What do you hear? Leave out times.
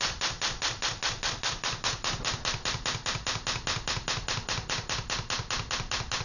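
High-voltage ignition-coil spark cracking across a small gap between two wire leads wet with sprayed water, pulsed by a relay in a fast, steady train of sharp snaps, boiling off the water as it fires.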